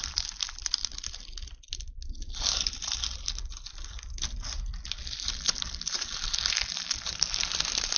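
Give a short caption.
Crunchy bingsu slime, its tiny plastic beads crackling densely as it is squeezed and worked in the hands, with a few brief pauses.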